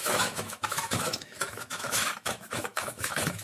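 A hand handling an emptied cardboard booster display box: a run of rustling, scraping and light taps on the cardboard, stopping just before the end.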